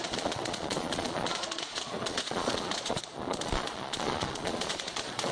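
Many firecrackers and fireworks going off at once, a dense, continuous run of bangs and crackles, with one heavier bang about two-thirds of the way through.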